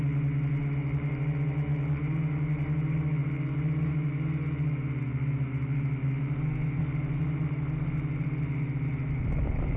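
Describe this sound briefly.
Quadcopter's electric motors and propellers buzzing close to the onboard camera.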